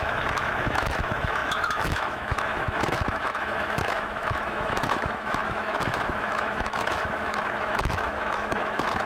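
Inside a running dishwasher: the wash jets spray a steady rush of water over the racks and onto a waterproof camera housing, with many sharp drops crackling against it, over a faint low steady hum.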